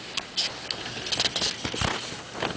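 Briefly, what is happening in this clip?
Handling noise: quiet room tone.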